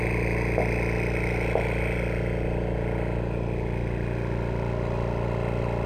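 A steady mechanical drone, like a motor or engine running, with two light clicks about a second apart near the start.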